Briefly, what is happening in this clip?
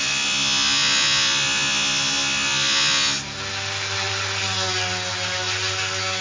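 Bench polishing motor running with a steel cleaver blade pressed against its spinning buffing wheel, the steady motor hum under a bright hiss of metal rubbing on the wheel.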